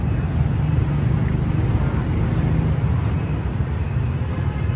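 Steady street traffic noise, a low rumble of passing cars and motorbikes, with two faint clicks.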